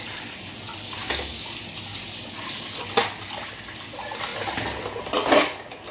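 Kitchen tap running into the sink while plates are washed by hand, with a sharp clink about two and a half seconds in and a louder clatter of dishes near the end.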